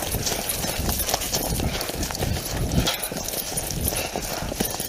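Footsteps walking along a dirt and gravel woods track, about two steps a second, with rustling of leaves and gear.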